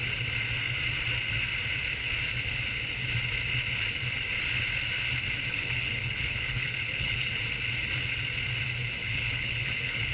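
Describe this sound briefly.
BMW R1200GS flat-twin engine running steadily while the motorcycle rides along, mixed with wind and road noise.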